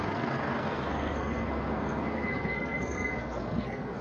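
Wind rushing over the microphone and road and traffic noise while riding an electric bike in city traffic, with a thin high whine coming and going from about two seconds in.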